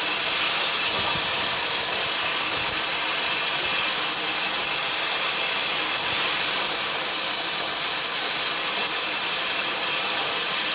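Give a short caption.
Steam hissing steadily from Caledonian Railway No. 123, a 4-2-2 single-driver steam locomotive, standing in steam.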